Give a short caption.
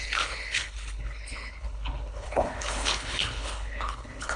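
A dog crunching and chewing dry, uncooked instant ramen noodles.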